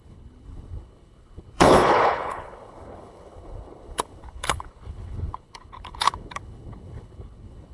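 A single shot from a Browning A-Bolt III bolt-action rifle in .30-06 about two seconds in, with its echo dying away over about a second. A few seconds later, several short sharp metallic clicks as the bolt is worked back and forward.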